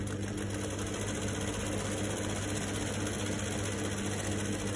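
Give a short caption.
Juki industrial sewing machine running a line of top-stitching through a fabric sample.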